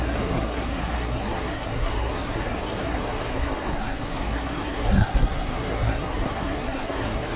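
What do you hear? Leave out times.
Steady background rumble and hiss.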